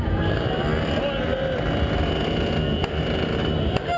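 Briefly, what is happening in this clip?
Street parade traffic of cars and motorcycles: engines running.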